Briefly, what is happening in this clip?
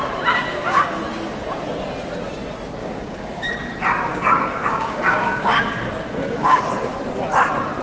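A small dog yapping in short, high-pitched barks, coming in several clusters of quick yaps.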